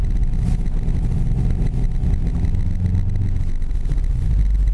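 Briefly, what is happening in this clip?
Suzuki Grand Vitara's engine pulling the 4x4 slowly through deep snow, heard from inside the cabin: a steady low drone whose pitch shifts slightly a few times.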